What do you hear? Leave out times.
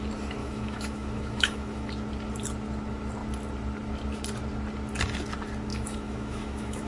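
Close-up eating sounds: biting and chewing baked sushi wrapped in roasted seaweed (nori), with scattered short crisp crunches over a steady background hum.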